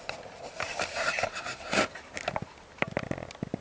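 Handling noise right on the camera's microphone as the camera is moved and tilted: rustling and scraping, loudest about one and a half seconds in, then a run of sharp knocks and clicks near the end.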